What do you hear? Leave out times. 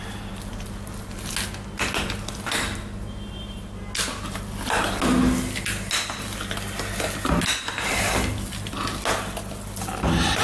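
Metal spoon mixing powdered cassava and water into stiff eba dough in a plastic bowl: irregular scrapes and taps of the spoon against the bowl as the dough is mashed and worked.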